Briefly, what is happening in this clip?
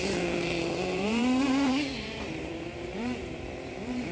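Small nitro-fuel RC car engine running, its pitch rising and falling again and again as the throttle is opened and closed.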